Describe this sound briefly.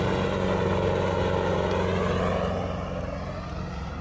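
A vehicle passing by.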